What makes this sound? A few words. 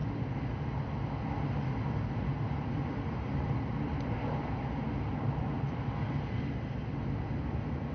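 vehicle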